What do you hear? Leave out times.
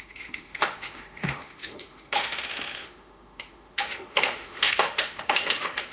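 Screwdriver working the screws out of the plastic microswitch holder inside an electric shower, with scattered clicks and taps of plastic and small metal parts.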